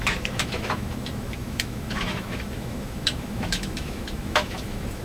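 Handling noise from fingers working thin wire strands and cable: a scatter of small sharp ticks and short rustles, irregularly spaced, some in quick pairs.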